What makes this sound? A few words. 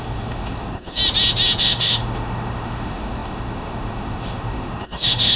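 chickadee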